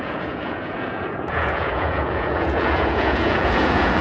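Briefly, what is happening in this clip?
Military fighter jets flying low past, a loud jet-engine roar that swells and fades with each pass.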